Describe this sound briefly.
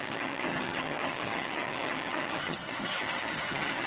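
Inline filling machine running: its pneumatic fill heads and conveyor keep up a steady mechanical clatter of rapid clicks.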